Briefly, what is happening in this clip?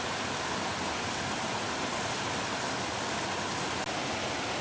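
Steady rushing of flowing river water, an even noise with no breaks.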